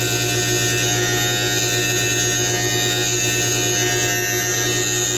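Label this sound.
hair trimmer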